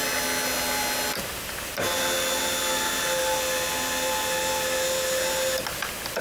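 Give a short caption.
Electric linear actuator motor of an older La-Z-Boy power recliner running under test, a faint steady motor hum as it drives the footrest mechanism.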